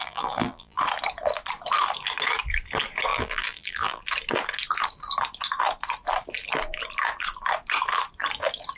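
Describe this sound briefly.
Close-miked chewing of raw sea cucumber: rapid, crisp crunches of its firm, chewy flesh.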